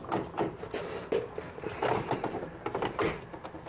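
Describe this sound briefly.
Plastic two-pole circuit breaker being pressed and worked onto the bus bar of a breaker panel: a string of sharp clicks and knocks.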